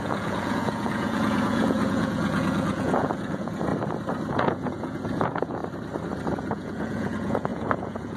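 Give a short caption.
1973 Ford service truck engine idling with a steady low hum, and wind buffeting the microphone.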